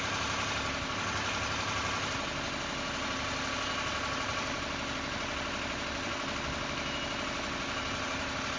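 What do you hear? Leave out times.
Articulating boom lift's engine running steadily, with an even low pulse and no change in speed.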